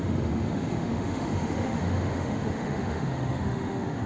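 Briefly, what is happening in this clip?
Steady vehicle rumble with road noise.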